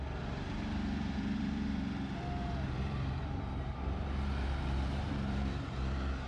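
Turbocharged John Deere 5045 4x4 tractor's diesel engine running steadily under load while pulling a disc harrow.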